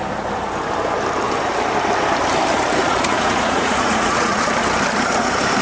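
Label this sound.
outboard motor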